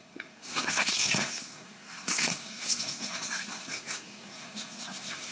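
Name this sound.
bedding rustle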